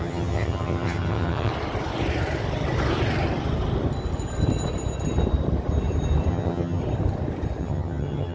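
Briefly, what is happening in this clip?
Busy street traffic heard from a moving vehicle, with a steady rumble of engines and tyres. Vehicle horns sound over it.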